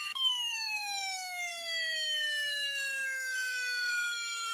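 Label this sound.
hard drive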